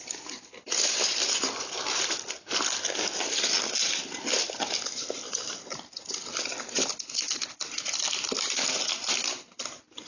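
Dry crinkling and rustling as a hand rummages through foam packing peanuts in a cardboard box, in irregular spells with a few short pauses.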